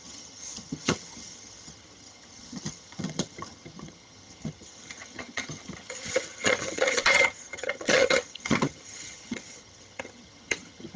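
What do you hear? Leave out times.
Irregular clicks and knocks of hard plastic toys being handled by a toddler, including a plastic shape-sorter toy, with a few louder clusters of clatter.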